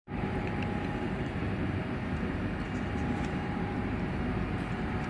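Steady mechanical background hum with a faint steady whine in it, and a few light clicks as small plastic parts are handled.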